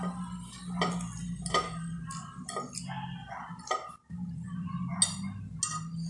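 Metal fork clinking and scraping against a glass plate of rice and beans, several sharp clinks a second or so apart, with wet chewing sounds between them.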